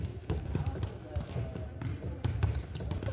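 Several basketballs bouncing on a hardwood gym floor as children dribble, making many uneven, overlapping thuds.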